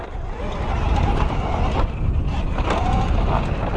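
Altis Sigma electric dirt bike being ridden over a dirt jump track: a steady low rush of wind on the microphone and tyres running over dirt.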